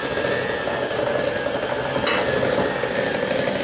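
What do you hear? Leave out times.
Electric hand mixer running with a steady motor whine, its twin beaters whisking mascarpone and lemon curd together in a glass bowl.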